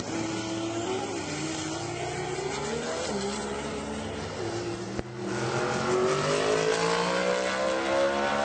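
Drag race car engines running at full throttle down the strip, their pitch climbing and dropping back briefly a couple of times. After a short break about halfway, a louder stretch climbs steadily higher before falling away near the end.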